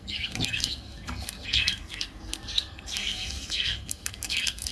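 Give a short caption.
Shiny plastic candy-bar wrappers crinkling and tearing open in quick, irregular crackles as they are handled and unwrapped.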